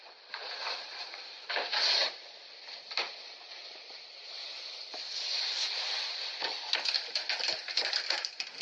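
Footsteps crunching over debris, with irregular snaps and cracks that come thicker in the second half, over a steady hiss.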